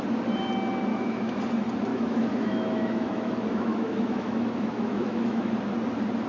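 Steady low hum and rumble of a railway station platform, with a few faint short tones above it.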